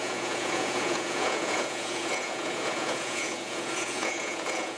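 A bench belt-and-disc sander running steadily while the cut end of the umbrella pole's thin-wall tubing is held against it and ground smooth.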